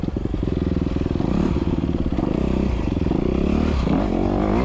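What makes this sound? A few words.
motorcycle engine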